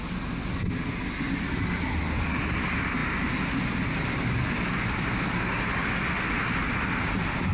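Road traffic: cars driving past on a street, their tyre hiss swelling through the middle, over wind rumbling on the microphone. Two short low thumps, about a second in and near the end.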